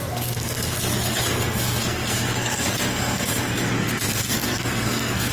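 Bubble-wrap packaging around a new motorcycle helmet visor crinkling and crackling as it is handled, over a steady low hum.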